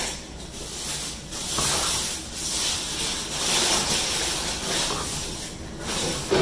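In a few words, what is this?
scissors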